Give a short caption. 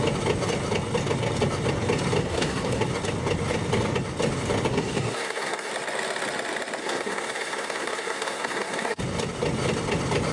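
Old front-end loader tractor's engine started and running with the starter motor stuck engaged, cranking against the engine, a horrible noise; the owner puts it down to the key switch probably sticking in the crank position. Loud and steady.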